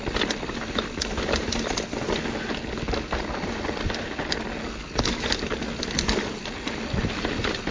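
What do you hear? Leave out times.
Mountain bike rolling fast along a dirt singletrack: tyre roar with a steady stream of clicks and rattles from the bike.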